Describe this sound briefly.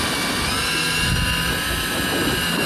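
Electric fishing reel winding in line, its motor whine rising and falling in pitch again and again, over low thumps and splashing of waves against the boat's hull.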